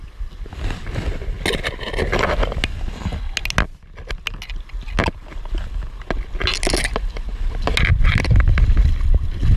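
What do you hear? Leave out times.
Low, steady rumble of water and handling noise through a GoPro housing.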